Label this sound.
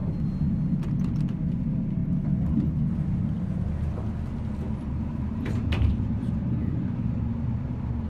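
room ambience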